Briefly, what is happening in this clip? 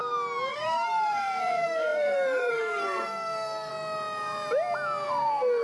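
Several fire-engine sirens sounding at once as the trucks pass.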